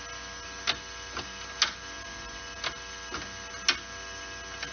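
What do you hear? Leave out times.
Air-powered needle seeder working over a plug tray: a steady hum and a high air hiss.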